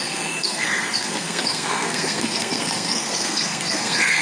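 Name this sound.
crow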